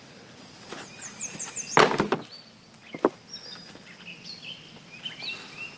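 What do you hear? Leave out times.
Birds singing, a run of short, high, downward-sliding notes repeated over and over, with a few sharp knocks.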